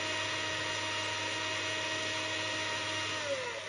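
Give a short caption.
Moulinex mixer grinder's motor whirring at speed as it grinds garam masala spices to powder in a small grinding jar.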